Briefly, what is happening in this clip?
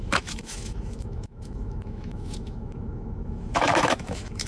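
Close-up food-handling sounds: hands scraping and picking food off a metal serving platter, with faint clicks throughout.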